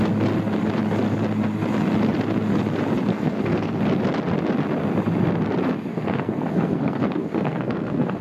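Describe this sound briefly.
A de Havilland Canada DHC-6 Twin Otter's turboprop engines powering up for takeoff.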